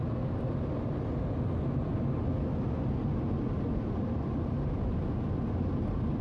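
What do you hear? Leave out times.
Automatic car wash dryer blowers running, a loud steady rush of air heard from inside the car's cabin.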